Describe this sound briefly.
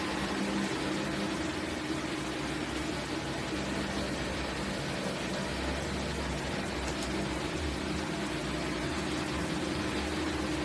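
A steady low hum with an even hiss beneath it, unchanging throughout: background room noise from a running appliance or fan.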